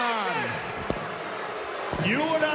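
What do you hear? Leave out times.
A man talking into a handheld microphone over an arena's PA.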